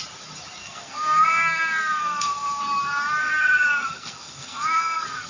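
Domestic cat yowling: one long wavering call of about three seconds, then a shorter call about half a second later.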